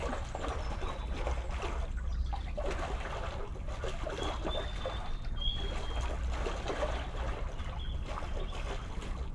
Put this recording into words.
Mallard sparring and mating. I like the near and distant sounds and the movement of focus left and right. MixPre 6 II with 2 Sennheiser MKH 8020 on a table top 1 metre from the edge of the water.